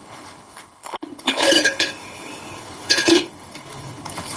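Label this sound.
cooking utensils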